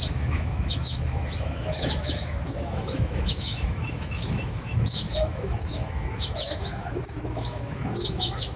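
Small birds chirping: a steady string of short, high chirps, two or three a second.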